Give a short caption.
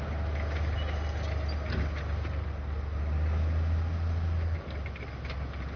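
Heavy diesel engine of earthmoving machinery running, its low drone stepping up and down in pitch.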